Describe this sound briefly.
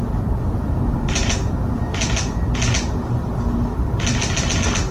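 Camera shutter firing in short rapid bursts of several clicks each, about nine bursts with brief pauses between them.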